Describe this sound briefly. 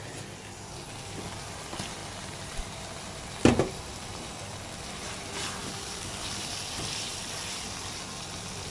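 Chilli spice paste (rempah) frying and bubbling in a wok with a steady sizzle while it is stirred.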